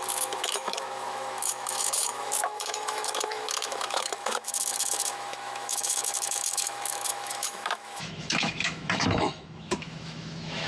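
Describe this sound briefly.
Metal clinks and taps of an adjustable wrench working the terminal nuts on a power inverter, with the heavy battery-cable lugs rattling as they come loose.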